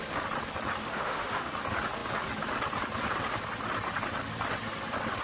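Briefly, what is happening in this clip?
Intercity bus engine running at speed with steady road and wind noise, heard from the following bus.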